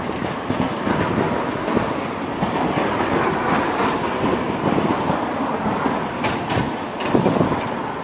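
Outdoor city street noise: a steady wash of passing traffic that swells mid-way and fades near the end, with wind buffeting the microphone in low rumbles and a few sharp ticks a little after halfway.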